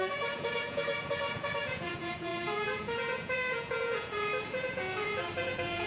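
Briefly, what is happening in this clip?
Basuri telolet horns on buses playing tunes: quick runs of multi-tone horn notes stepping up and down in pitch, over the run of a bus engine.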